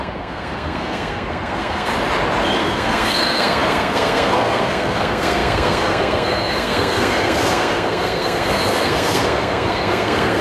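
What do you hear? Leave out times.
New York City Subway R160 train pulling into an underground station.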